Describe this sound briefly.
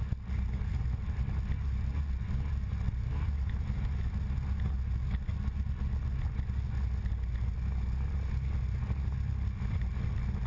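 Engine of a small off-road vehicle running steadily at an even speed along a snowy trail, heard close up from a camera mounted on the vehicle.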